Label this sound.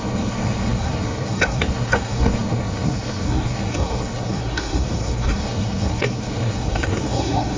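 chicken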